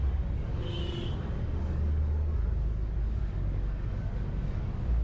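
City street traffic noise: a steady, heavy low rumble of passing vehicles, with a brief high beep about half a second in.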